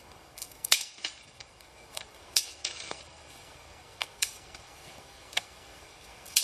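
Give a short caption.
Popcorn kernels popping in a pot over a camping gas stove.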